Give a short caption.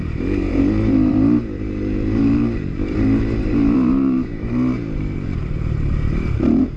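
Dirt bike engine under hard riding, its pitch rising and falling again and again as the rider accelerates, shifts and rolls off over rough terrain.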